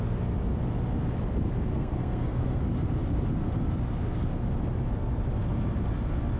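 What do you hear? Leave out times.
Motorbike engine running while riding along a road, its note rising and falling with the throttle, under steady wind rush on the microphone.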